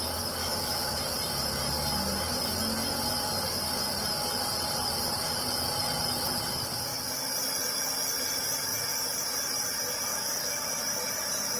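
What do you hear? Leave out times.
Crankshaft grinder running, its abrasive wheel grinding the journals of a crankshaft that turns in the chuck. It makes a steady, high, wavering whine over machine noise, and the sound changes abruptly a few times.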